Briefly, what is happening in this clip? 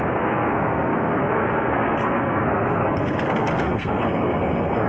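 Steady rush of wind on the microphone mixed with the running noise of a moving vehicle, even and unbroken.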